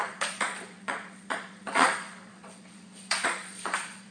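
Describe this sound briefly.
Table tennis rally: a celluloid-type ping-pong ball clicking sharply off paddles and the tabletop in quick runs of hits with short pauses between rallies.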